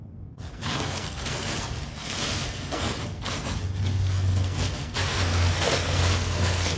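Clear plastic packaging crinkling and rustling as it is handled and pulled open, starting about half a second in.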